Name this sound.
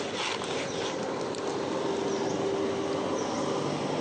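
forest ambience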